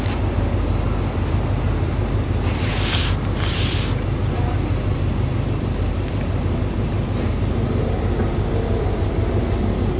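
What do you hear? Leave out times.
Steady low background rumble.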